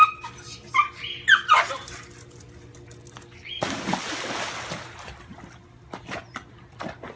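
Westie puppy letting out short, high-pitched excited cries, then a splash about three and a half seconds in as it dives into a swimming pool, followed by small splashes as it paddles.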